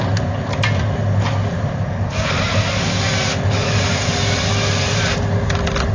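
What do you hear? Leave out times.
Tracked forestry machine with a tree-felling head at work.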